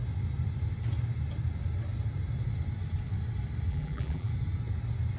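Steady low rumble with no clear source.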